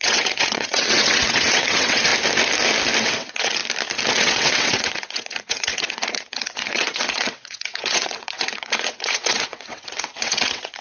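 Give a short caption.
Plastic Piattos chip bag crinkling and crackling as it is handled and pulled open at its sealed top, in long spells of crackling broken by a few short pauses.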